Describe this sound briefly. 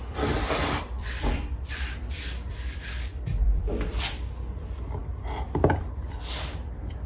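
Kitchen handling noises while baking.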